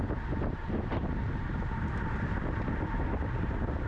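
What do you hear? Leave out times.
Steady wind rush over the microphone of a camera carried on a moving bicycle, with dense low rolling noise and a thin, steady high whine.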